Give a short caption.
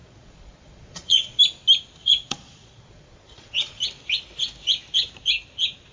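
Ducklings peeping.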